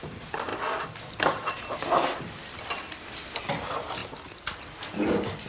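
Chopsticks and spoons tapping and clinking against ceramic bowls and dishes during a meal: scattered light clicks, a few of them briefly ringing.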